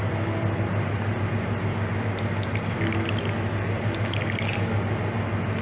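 A lemon half squeezed by hand over a bowl of soup, with faint squishing and juice dripping into the broth, over a steady low hum.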